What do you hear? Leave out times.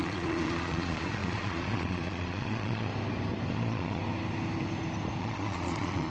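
Diesel engines running steadily, a Bobcat skid-steer loader's among them, the engine speed shifting slightly now and then.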